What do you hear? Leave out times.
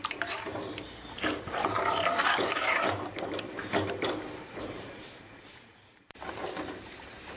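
Steel spoon stirring and scraping thin curry in a clay pot, with irregular clinks against the pot and liquid sloshing.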